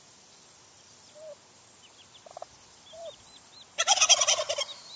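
Wild turkey hen calling her poults out of hiding with the all-clear: a few soft low notes, then about four seconds in a loud, fast rattling call lasting under a second. The poults peep high and thin, again and again.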